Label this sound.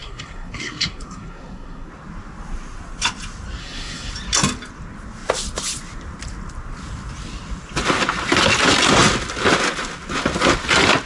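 clay pebbles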